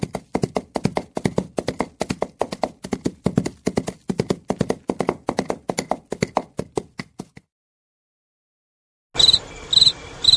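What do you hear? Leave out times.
Rapid, regular hoofbeats of a running horse.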